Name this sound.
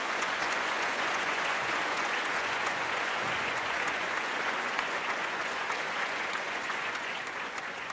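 applause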